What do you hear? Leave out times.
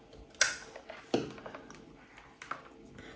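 Hands handling Ethernet patch cables and Ubiquiti U6 Enterprise In-Wall access points on a desk: scattered clicks, taps and knocks.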